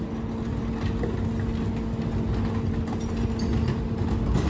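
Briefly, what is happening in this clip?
Mack rear-loader garbage truck's diesel engine idling with a steady hum, under scattered knocks and clatter of wood demolition debris and a steel dumpster cart being wheeled up to the hopper.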